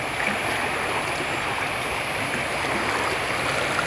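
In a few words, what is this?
floodwater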